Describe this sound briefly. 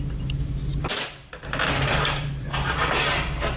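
Hand tools and small metal parts clicking and tapping against a transmission valve body on a metal workbench: a few separate taps.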